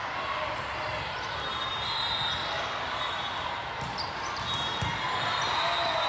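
Steady din of a large hall full of volleyball courts: volleyballs being struck and bouncing, with short high squeaks of shoes on the court floor and distant voices.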